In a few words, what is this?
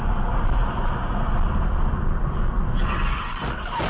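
car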